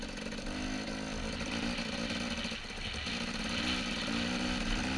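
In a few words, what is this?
dirt bike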